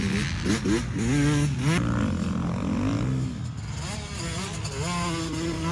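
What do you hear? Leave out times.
Motocross dirt bike engines revving as the bikes ride the track, the pitch climbing and dropping repeatedly as riders accelerate through a corner and shift gear.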